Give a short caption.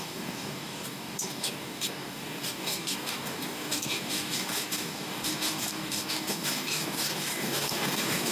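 Isuzu NPR 4WD truck's diesel engine running steadily as it drives down a rough track, with constant rattling and knocking from the truck.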